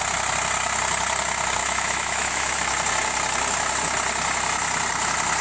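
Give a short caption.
Eicher 485 tractor's three-cylinder diesel engine running steadily under load while pulling a rotavator through a flooded paddy field to puddle the mud.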